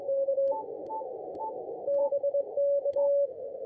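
Morse code (CW) from a weak summits-on-the-air station received on a Yaesu FTdx5000MP HF transceiver: a single pitched tone keyed on and off in dots and dashes over band hiss, squeezed into a narrow band by the radio's 600 Hz roofing filter and CW filtering. A few faint clicks with brief higher blips come through as well.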